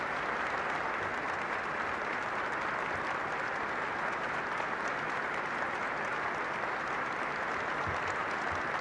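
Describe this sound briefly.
Large crowd applauding steadily.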